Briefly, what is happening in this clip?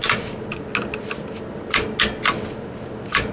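Mechanical keyboard keys with clicky OUTEMU Blue switches being pressed, a dozen or so sharp clicks coming singly and in quick twos and threes at uneven intervals. These are function-key shortcuts being used to step through the lighting modes.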